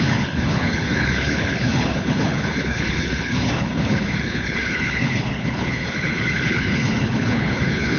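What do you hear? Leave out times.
Freight trains passing close by: a steady rumble and clatter of wagon wheels on the rails.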